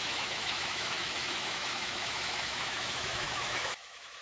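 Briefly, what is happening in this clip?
Water from a tiered stone fountain splashing and pouring into its basin, a steady rush of water.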